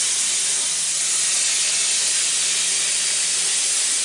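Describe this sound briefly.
Plasma cutter torch on a CNC plasma table cutting metal plate, making a loud, steady hiss from the arc and its air jet.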